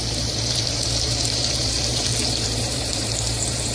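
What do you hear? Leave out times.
Seasoned chicken chunks sizzling in a nonstick frying pan over medium heat.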